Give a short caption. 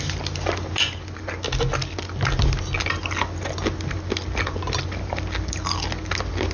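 A person chewing and biting food close to the microphone, with irregular mouth clicks and crunches throughout, over a faint steady low hum.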